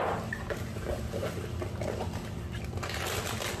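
Rolled diamond-painting canvas being unrolled and pressed flat on a table by hand: a loud crinkling rustle as it opens, a few light taps and rustles, then another rustle about three seconds in.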